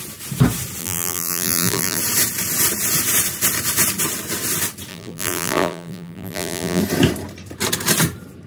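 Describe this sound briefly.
Kitchen clatter: a spoon and utensils clinking and knocking against a stainless steel pot as seasoning and chopped vegetables go in, in scattered single clicks with denser bursts of clatter.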